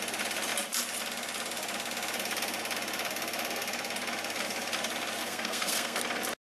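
Cine film projector running, its film transport mechanism clattering steadily over a low hum. There is a sharp click about half a second in, and the sound cuts off abruptly near the end.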